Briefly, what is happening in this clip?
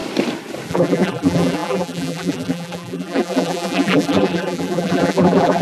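Wind buffeting the microphone of a camera carried down a ski slope.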